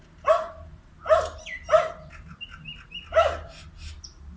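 A dog barking: four barks, irregularly spaced across the few seconds.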